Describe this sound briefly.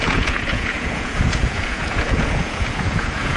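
Wind buffeting a bike-mounted camera's microphone while a mountain bike rolls along a dirt and gravel track: a steady rumble and hiss of tyres on loose ground, with occasional small clicks and rattles.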